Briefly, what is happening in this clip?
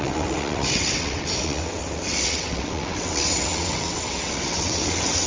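São Paulo Metro train rolling along the platform with a steady low rumble.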